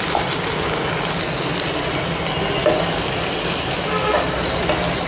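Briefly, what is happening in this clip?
Green chilli and garam masala sizzling in a little oil and water in a saucepan while being stirred with a spatula, with a few short taps and scrapes of the spatula against the pan.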